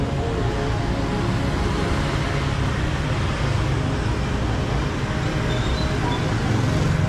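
Steady street traffic noise with people's voices mixed in.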